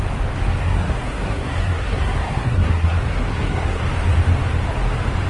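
Low, steady engine drone of a river tour boat under way, with an even rushing hiss over it.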